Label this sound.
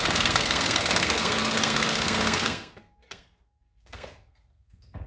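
impact driver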